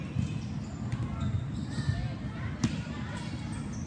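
A volleyball being played in a large gym hall, with a sharp smack of the ball a little before the end and a softer hit about a second in, over background voices and room echo.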